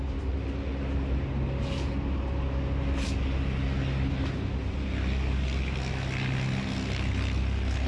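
A motor vehicle's engine running steadily, a low drone, with a few sharp clicks over it.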